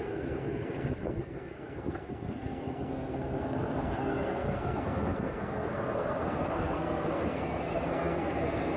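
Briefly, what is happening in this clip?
KATO hydraulic excavator's diesel engine running under load as the arm lifts and swings a hanging pump.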